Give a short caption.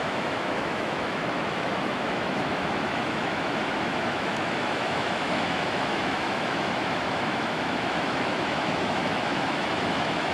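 Ocean surf breaking on a sandy beach: a steady, unbroken rush of waves.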